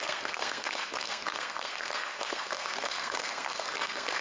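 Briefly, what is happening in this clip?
Theatre audience applauding.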